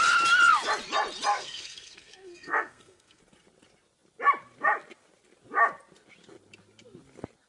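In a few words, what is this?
dog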